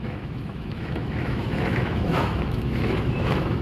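Steady low rumbling noise of a workroom, with faint irregular rustling and clicking as hands stir and sort cashew kernels in a plastic basket.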